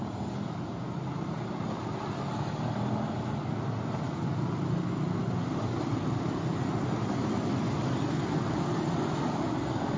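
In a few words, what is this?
diesel locomotive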